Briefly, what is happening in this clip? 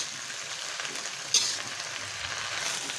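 Water spinach and red chillies sizzling in a wok as they are stir-fried.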